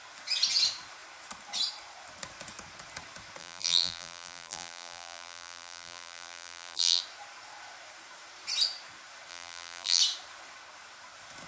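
A bird chirping: single short, high chirps every one to three seconds, six in all, over a faint steady background hiss.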